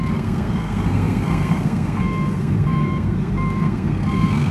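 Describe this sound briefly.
Truck-style reversing-alarm beeping: one even tone repeating at a steady rate, over a steady low engine rumble.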